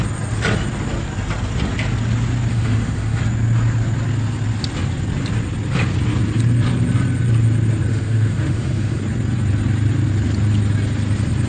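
A steady low engine drone, with scattered light clicks over it.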